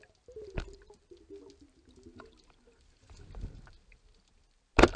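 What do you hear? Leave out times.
A band-powered speargun firing underwater.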